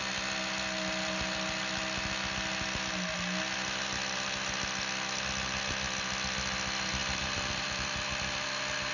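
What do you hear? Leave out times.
Dong Cheng corded impact drill hammer-drilling a masonry bit into a concrete block, running steadily at full speed.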